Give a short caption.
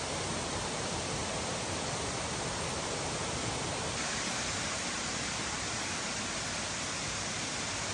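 Soco Falls, a waterfall, pouring over rock ledges in a steady, loud rush of water.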